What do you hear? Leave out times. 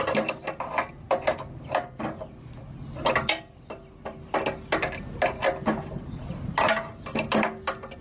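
Adjustable wrench clicking and clinking against the brass unloader valve on a pressure washer pump as the fitting is unscrewed a bit at a time, the wrench being turned and repositioned: many short, sharp metal clicks at an uneven pace.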